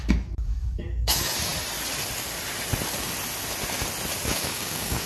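Compressed air hissing steadily from a leaking fitting on a newly pressurized shop air line. The hiss starts abruptly about a second in, after a few faint handling knocks.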